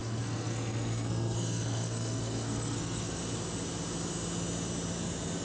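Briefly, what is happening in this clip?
Mitsubishi Heavy Industries VRF air-conditioning outdoor units running: a steady fan whoosh with a compressor hum and a faint high whine.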